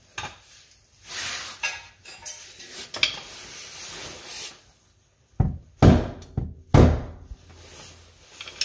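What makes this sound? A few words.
metal knocking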